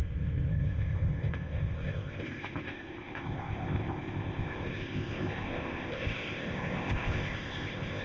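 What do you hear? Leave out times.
Downhill skateboard's wheels rolling on asphalt, a steady rumble that grows brighter as the board picks up speed, with wind rushing over the microphone and a few light clicks.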